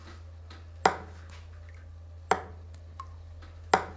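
Water dripping into a plastic cup: three sharp, ringing drops about a second and a half apart, over a steady low hum.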